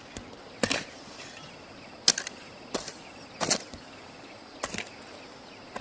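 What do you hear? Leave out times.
Hand hoe chopping into dry, grassy soil.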